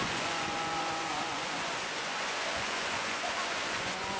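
Heavy rain pouring steadily onto a field and trees, an even hiss that does not let up.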